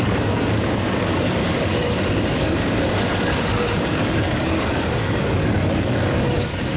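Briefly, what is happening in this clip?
Double-stack intermodal well cars of a freight train rolling past: a steady, loud rumble and clatter of steel wheels on rail, with high wheel squeal coming and going.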